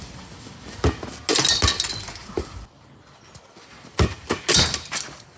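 A football kicked twice, each kick a dull thud followed about half a second later by a sharp rattling clatter as the ball hits the goal's net and frame.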